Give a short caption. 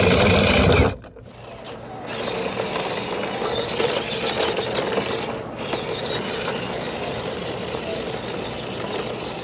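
WPL C34 1/16 scale RC crawler's electric motor and gearbox whining and rattling as it drives over wood chips and boards.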